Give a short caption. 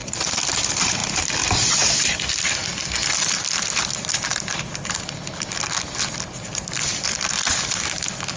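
Clear plastic bag crinkling and crackling continuously as it is handled and pulled open by hand, with sharp louder crackles scattered through.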